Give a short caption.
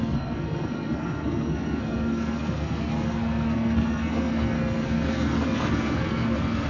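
Factory extrusion-line machinery running.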